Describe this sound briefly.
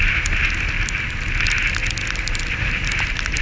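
Steady wind and road noise of a scooter ride picked up by a helmet-mounted microphone, with low rumble and many sharp crackles running through it.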